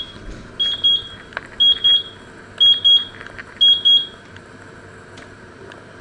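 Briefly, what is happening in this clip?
Electric oven's timer beeping.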